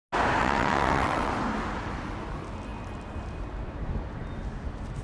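Boeing 747-400 on final approach: a steady rushing jet-engine noise with a low rumble underneath. It comes in abruptly just after the start, loudest at first, and eases somewhat over the next couple of seconds.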